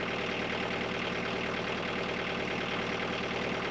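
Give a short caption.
Tractor engine running steadily at a low idle.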